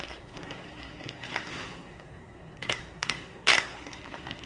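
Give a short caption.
Plastic parcel wrapping, black plastic bag and clear plastic film, being pulled and torn open by hand: irregular crinkling and crackling with sharp louder rips.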